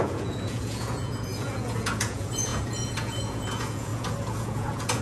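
A thump, then scattered light clicks and knocks as a cup is handled at a self-serve drink dispenser, over a steady low hum.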